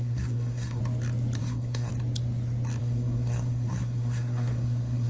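Computer mouse scroll wheel ticking in irregular runs of short, soft clicks as a document is scrolled, over a steady low electrical hum.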